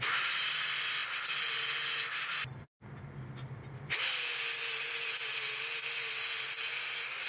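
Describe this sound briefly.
Angle grinder grinding a steel bracket held in a vise.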